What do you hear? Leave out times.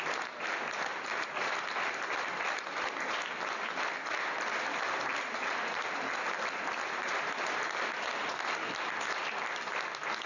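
A large concert audience applauding, breaking out all at once as the piece ends and holding steady as dense, full clapping.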